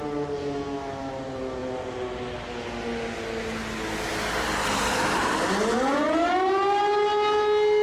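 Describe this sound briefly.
Rooftop motor siren sounding the German fire-alarm (Feueralarm) signal: a steady wail holds.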